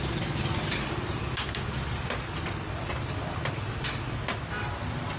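Xiangqi pieces clacking down onto the board as they are moved and captured, several sharp clicks spread unevenly, over a steady low hum of street traffic.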